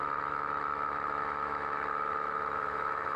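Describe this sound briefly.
Powered paraglider's paramotor engine and propeller running steadily in flight.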